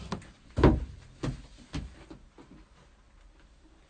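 A few dull knocks and clatters of a lightweight aluminium tripod being handled and set down, the loudest about a second in, fading to faint rustling in the second half.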